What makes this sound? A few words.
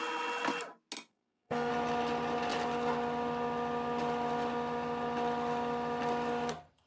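drill press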